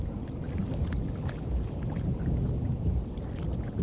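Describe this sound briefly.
Wind rumbling on the microphone over open sea, with small splashes and water ticks as a hooked Pacific bonito thrashes at the surface beside a kayak and is lifted out.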